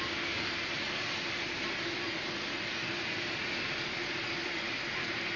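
HO-scale 500 Series Shinkansen model running along the track toward the camera, its sound decoder playing the train's running sound: a steady hum under an even hiss.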